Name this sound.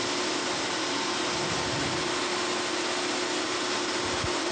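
machine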